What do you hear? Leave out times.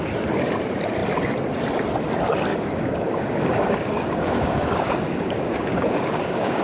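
Shallow river water sloshing and splashing around the legs of men wading as they drag a fishing net, over the steady rush of the river, with a few sharper splashes.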